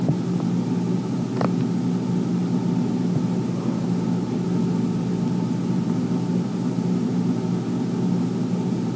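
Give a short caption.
Steady low background hum of room noise, with a few faint, brief clicks scattered through it.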